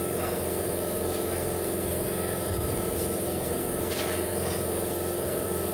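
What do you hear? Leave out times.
A steady mechanical hum from machinery running.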